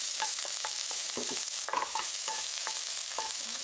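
Chopped green onion sizzling in hot cooking oil and sesame oil in a nonstick wok, with a steady hiss, while a spatula stirs it, scraping and tapping the pan irregularly.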